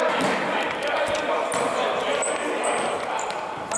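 Futsal play in an echoing sports hall: players' voices, ball kicks and several short high squeaks of shoes on the court floor in the second half.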